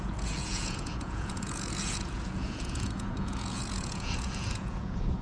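A fishing reel being cranked, its gears ratcheting, over a steady low rumble of wind on the microphone.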